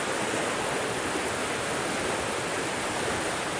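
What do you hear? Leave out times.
Steady rush of a shallow, fast river running over riffles and small rapids.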